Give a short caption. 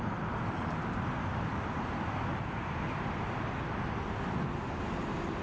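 Steady road traffic noise: a constant low rumble and hiss with no single vehicle standing out.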